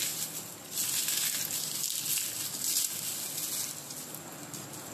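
Dry, papery garlic skins crackling and rustling as cloves are peeled and rubbed by hand on a stone counter, in several stretches of about a second each, over a steady low hum.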